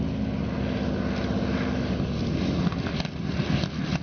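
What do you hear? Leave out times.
Spitfire Mk XVI's Merlin 266 V12 piston engine in a flyby, its drone dropping steadily in pitch as the aircraft passes.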